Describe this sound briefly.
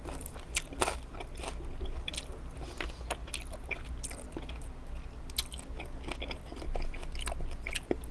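Close-miked biting and chewing of a crispy lemon pepper chicken wing dipped in ranch.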